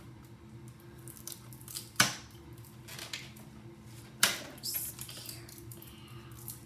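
A small plastic makeup palette being handled and opened: light clacks and rustles, with two sharp clicks about two and four and a half seconds in, over a steady low hum.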